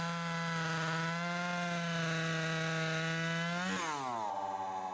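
Stihl 020 AV Super two-stroke chainsaw with Oregon 91VXL semi-chisel chain cutting through a log at a steady, loaded engine note. About four seconds in it breaks through, revs up briefly and then falls away toward idle as the throttle is let off.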